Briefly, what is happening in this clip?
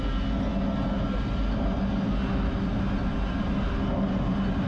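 Arctic Cat snowmobile engine running at a steady cruise along the trail, heard from the rider's seat, its note holding level under a rushing noise.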